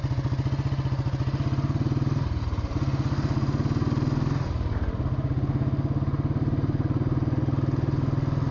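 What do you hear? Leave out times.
Royal Enfield Bullet Standard 500's single-cylinder engine running as the bike is ridden, heard from the rider's seat.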